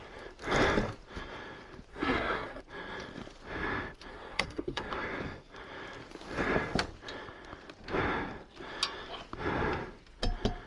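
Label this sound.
breathing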